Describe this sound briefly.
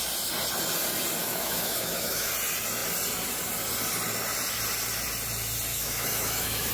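Brazing torch flame hissing steadily as it heats a copper pipe joint.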